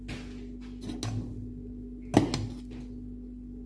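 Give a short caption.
Metal spoon clinking and scraping against a large aluminium pot while milk is stirred as it curdles, in a few scattered knocks over a steady low hum.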